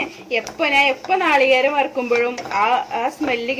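A woman talking without pause, narrating in Malayalam, with light scraping of a wooden spatula stirring grated coconut in a pan faintly beneath her voice.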